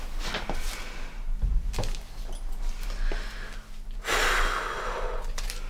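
A person sighs, one long breathy exhale a little past the middle, among small handling clicks and rustles.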